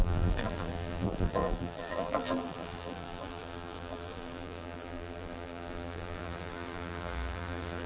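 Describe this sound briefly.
A heavy truck engine running steadily, with scattered metallic clinks of chain and rigging hardware.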